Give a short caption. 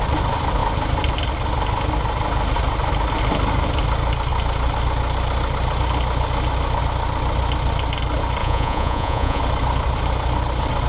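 Piper Cub light aircraft's piston engine and propeller running steadily at taxi power, heard from a camera mounted on the airframe.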